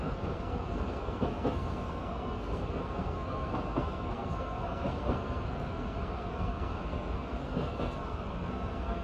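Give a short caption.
Electric train running on track, heard from inside the front of the train: a steady rumble of wheels on rail, with clacking as the wheels pass over turnouts.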